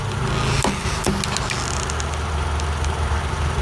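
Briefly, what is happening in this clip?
A car tyre slowly rolling over and crushing objects.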